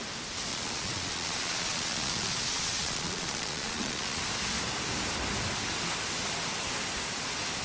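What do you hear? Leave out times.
Ocean waves washing onto a beach and strong wind blowing through palm trees.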